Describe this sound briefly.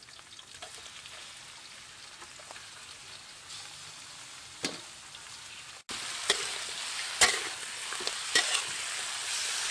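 Chopped duck and vegetables sizzling as they fry in a large steel wok, with a metal spatula scraping and clicking against the wok as they are stirred.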